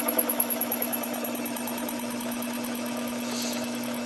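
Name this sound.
milling machine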